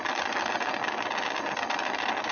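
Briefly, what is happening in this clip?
Gas torch flame hissing steadily under a trivet, heating sifted vitreous enamel on copper until it melts.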